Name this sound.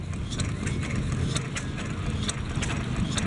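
gasoline engine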